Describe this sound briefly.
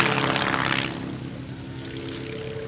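Pair of Van's RV-8 aerobatic light aircraft flying in formation, their piston engines and propellers droning and sliding up and down in pitch as they manoeuvre and pass.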